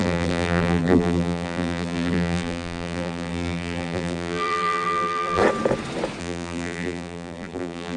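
A single steady reedy note from a pitch pipe, about a second and a half long and beginning about halfway through, sounding the starting pitch for an a cappella choir. Low room noise from the hall runs under it.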